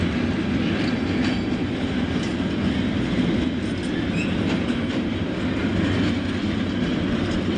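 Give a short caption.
Container freight train rolling slowly past, its wagon wheels clattering over rail joints and points in a steady rumble. The sound grows gradually louder as the locomotive draws near.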